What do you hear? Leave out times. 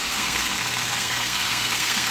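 Pork ribs sizzling steadily in hot oil in a cast-iron skillet as they are seared.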